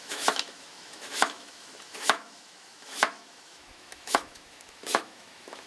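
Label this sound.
knife chopping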